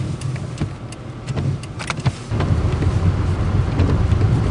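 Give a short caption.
Car engine and road noise in snowy traffic.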